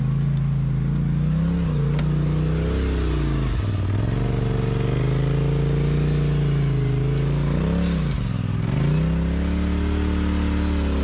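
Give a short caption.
Side-by-side UTV engines running and revving in repeated throttle bursts, the pitch dipping and climbing again and again, as the machines crawl up a rutted dirt trail.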